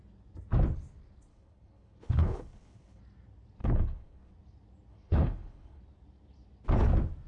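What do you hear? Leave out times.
Heavy pounding on a wooden door.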